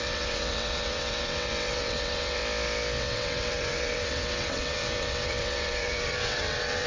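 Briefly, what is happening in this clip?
Corded electric dog-grooming clippers switch on and run with a steady hum while trimming a small dog's coat.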